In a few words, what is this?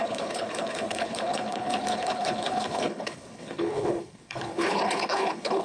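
sewing machine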